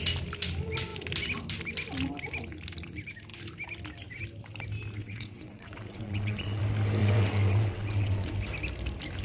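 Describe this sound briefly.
Crested ducklings dabbling their bills in a shallow rainwater puddle: rapid wet clicks and slurps.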